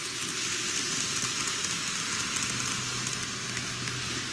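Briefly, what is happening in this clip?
TOMIX N-gauge model trains, an Odakyu 50000 series VSE and a 4000 series, running past on curved track: a steady running noise of their motors and wheels on the rails.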